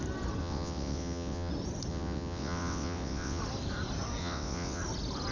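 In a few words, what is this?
duck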